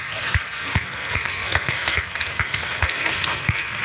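Studio audience applauding, with sharp single claps standing out close by; the applause thins out near the end.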